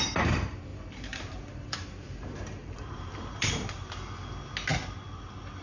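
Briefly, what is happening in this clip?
About half a dozen scattered sharp clinks and knocks of metal kitchenware, a ladle and steel cup against an aluminium karahi and the stovetop, over a faint steady hiss.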